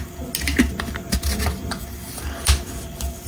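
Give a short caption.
Irregular light clicks and knocks of a red 3D-printed plastic lid wrench being fitted and handled against the cap and glass bottle of a Kikkoman soy sauce dispenser, about a dozen in all.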